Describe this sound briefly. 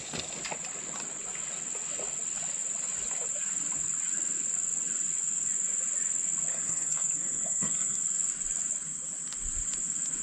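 A steady, high-pitched drone of insects, unbroken throughout. A couple of short low knocks cut through it.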